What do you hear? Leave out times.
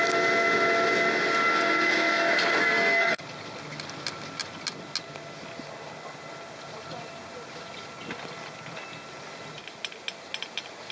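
The machinery of a 1983 double chairlift running in its station: a steady hum and whine made of several fixed tones, with two hissing swells.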